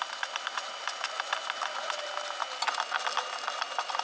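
Fingers mixing flour and water into dough in a stainless steel bowl: a faint, irregular run of small clicks and scrapes as fingertips and nails catch the metal.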